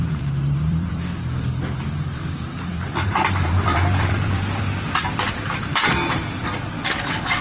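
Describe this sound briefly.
Plastic bottles, cans and plastic bags being rummaged and sorted by hand: irregular clinks, clatters and crinkling rustles.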